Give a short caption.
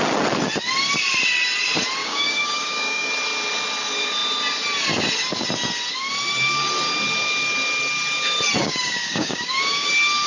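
Handheld angle grinder working steel gate bars: the motor whines at a steady high pitch and is switched on and off several times, the pitch falling each time it spins down. In between come stretches of rough grinding noise from the disc against the steel.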